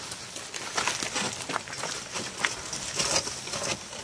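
A litter of puppies crowded together eating scattered food on gravelly ground: a busy jumble of small clicks, crackles and crinkling from chewing and scrabbling.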